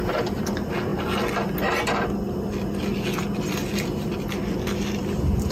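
Rubber-gloved hands rummaging in the metal tank of an ultrasonic cleaner, lifting out small sewing-machine parts: light clicks and rubbing, with a brief scuffle about two seconds in, over a low steady hum.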